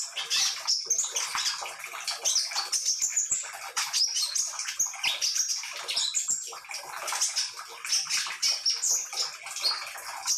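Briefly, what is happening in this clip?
Caged sunbird singing a continuous, rapid stream of high-pitched chirps and twitters with barely a pause.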